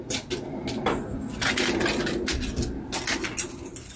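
Crinkling plastic packaging and light clicks as small snoot accessories (colour gels and a honeycomb grid) are handled and unwrapped, in a run of irregular short crackles.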